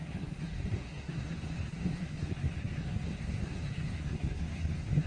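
A steady low engine hum, running evenly like a motor at idle.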